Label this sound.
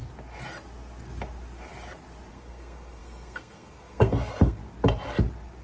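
knife cutting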